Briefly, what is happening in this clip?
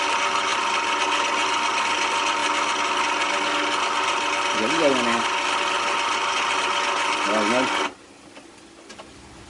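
80 kg electric winch running with a steady whine.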